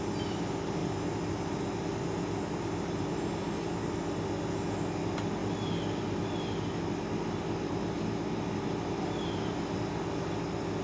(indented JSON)
{
  "title": "Woodbine Ave, East York, ON, Canada - Blue Jays and a/c.",
  "date": "2018-07-29 08:30:00",
  "description": "Early on a Sunday morning. Blue jay calls with an unfortunate amount of noise from a nearby air conditioning unit.",
  "latitude": "43.69",
  "longitude": "-79.31",
  "altitude": "132",
  "timezone": "America/Toronto"
}